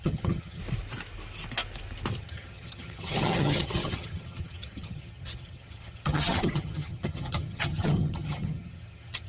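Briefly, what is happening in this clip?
Rummaging through a dumpster: cardboard produce boxes and plastic packaging being shifted, with scattered knocks and two longer stretches of loud rustling and scraping, over a steady low hum.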